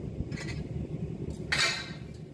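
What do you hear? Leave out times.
Steady low machinery rumble on a construction site, with scattered sharp metal clanks and clinks of steel scaffold tubes and couplers being handled during dismantling.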